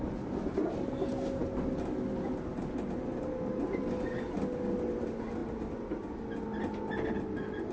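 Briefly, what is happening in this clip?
115 series electric train's MT54 traction motors whining from inside the driver's cab, the pitch sliding steadily downward as the train slows toward a station, over the rumble and clack of wheels on rail joints.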